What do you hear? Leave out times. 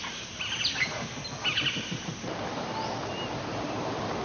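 Outdoor ambience with birds chirping.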